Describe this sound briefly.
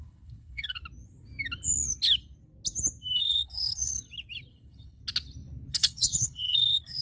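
Blue flycatcher (tledekan, Cyornis) singing: short, high, rapid phrases of whistled notes and trills, repeated with brief pauses between them.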